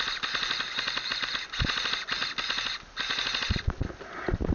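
Airsoft gun firing three bursts of rapid full-auto fire, the first longest and the last shortest, followed by a few low thuds near the end.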